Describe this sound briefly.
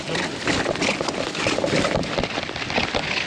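Mountain bike clattering over a rough, wet trail: quick irregular knocks and rattles over a steady rush of tyre noise.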